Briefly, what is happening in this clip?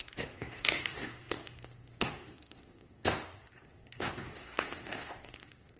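Slime mixed with clay and floam beads being pressed and stretched by hand, giving off dense runs of sticky crackles and pops. The crackling comes in spells.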